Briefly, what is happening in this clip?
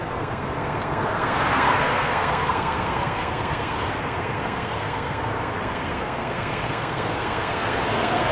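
Street traffic.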